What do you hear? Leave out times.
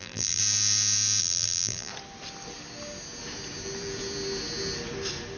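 Coil tattoo machine buzzing in three short runs, the last one longest, as it is switched on and off from its power supply.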